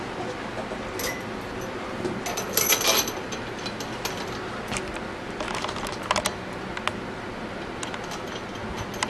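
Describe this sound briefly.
Metal scroll-pump parts and fitting tools clinking and clicking as they are handled and fitted into the pump housing.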